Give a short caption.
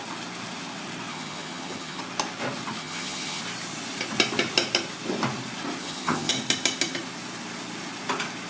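Sauce sizzling and bubbling in a frying pan over a gas flame, with a metal spoon scraping and clinking against the pan in repeated bursts as it is stirred.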